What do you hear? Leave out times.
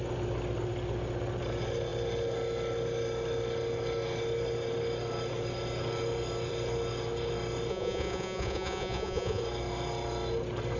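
Combination belt-and-disc sander running steadily while the rounded end of a wooden dowel is pressed against the spinning sanding disc to sharpen it to a point. The scrape of the sanding rises and falls in places over the motor's steady hum.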